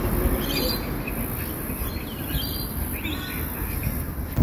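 Outdoor background noise with a few short bird chirps. Near the end a louder low rumble sets in.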